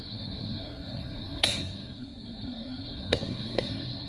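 Three small sharp clicks from handling a plastic clamp meter, over a faint low steady hum.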